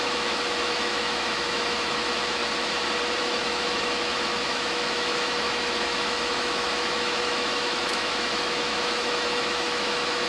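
Hot air rework gun blowing steadily: an even hiss of air with a constant whine, heating the board to reflow solder under a new surface-mount amplifier chip.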